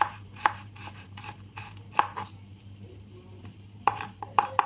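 A kitchen knife chopping garlic on a cutting board. A run of sharp strikes comes about two a second and thins out after about two seconds, then three quick strikes follow near the end.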